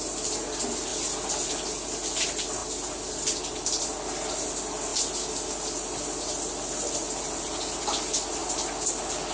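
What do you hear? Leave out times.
A shower running: a steady spray of water with scattered small splashes and drips.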